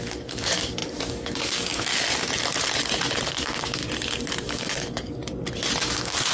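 Small clear plastic bags of square diamond-painting drills crinkling as they are handled and shuffled through by hand, with a brief lull about five seconds in.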